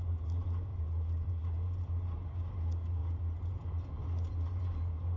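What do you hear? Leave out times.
Steady low drone of a vehicle engine with road noise, held at an even pitch and level throughout, with faint scattered clicks and rattles above it.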